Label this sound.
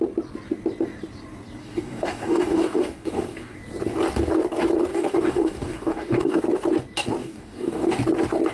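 spatula stirring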